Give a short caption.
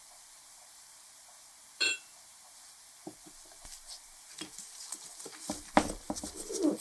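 Handling noise of a rubber gasket being fitted into a painted cast metal lamp housing by gloved hands.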